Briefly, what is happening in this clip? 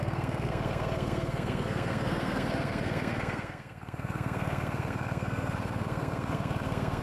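Xingtai 120 compact tractor's single-cylinder diesel engine running steadily under load, driving a home-built belt-driven rotary mower deck through long grass.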